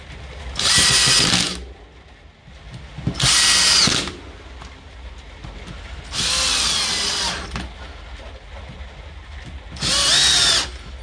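Cordless drill driving screws into the front housing of a Milwaukee M18 Fuel impact wrench: four short runs of motor whine a few seconds apart, one per screw.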